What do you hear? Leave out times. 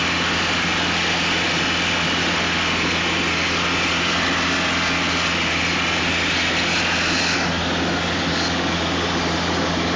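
John Deere 4500 compact tractor's diesel engine running steadily while mowing grass, heard from the operator's seat, with a steady low drone and hiss.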